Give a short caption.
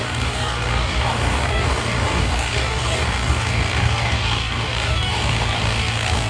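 Farm tractor engine running steadily under heavy load as it drags a weight-transfer pulling sled down the track.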